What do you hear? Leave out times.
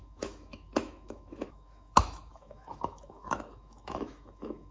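Close-up crunching of a lump of chalk being bitten and chewed.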